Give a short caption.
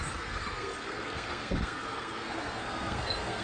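Holmes Blizzard power fan running with a steady whir.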